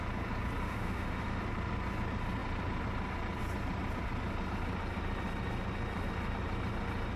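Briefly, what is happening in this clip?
Tractor engine running steadily at one constant speed: a low, even hum with a thin steady whine over it.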